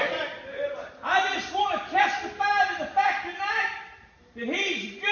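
A man's voice calling out in short, loud phrases with sweeping pitch, in a large hall; the words are not clear, and there is a brief pause about four seconds in.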